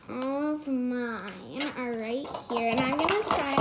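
A child's voice making drawn-out, wordless vocal sounds that slide up and down in pitch, with a sharp click a little before the end.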